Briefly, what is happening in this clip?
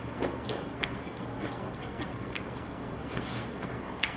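A person eating rice and smoked pork by hand: chewing and lip smacks, with scattered small clicks and taps as his fingers pick food off the tray.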